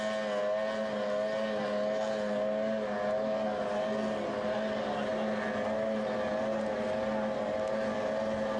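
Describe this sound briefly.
Outboard engines of 30 hp tunnel-hull racing boats running flat out: a loud, steady engine whine whose pitch wavers rapidly up and down.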